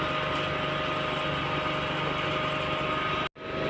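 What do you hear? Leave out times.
Small engine running steadily at one speed with a constant hiss over it.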